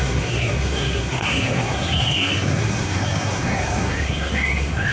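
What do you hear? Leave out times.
Small birds chirping: scattered short, high calls in two loose flurries, over a steady low rumble.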